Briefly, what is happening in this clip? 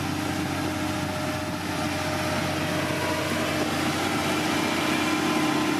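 Diesel engine of heavy road-building machinery running steadily under work, its note shifting slightly in pitch a few times.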